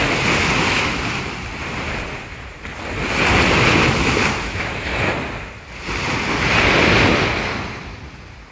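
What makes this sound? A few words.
sea waves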